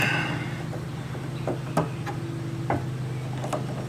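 Small scattered metal clicks and ticks as a spring hose clamp is worked onto a rubber fuel line, with a short scraping sound at the start, over a steady low hum.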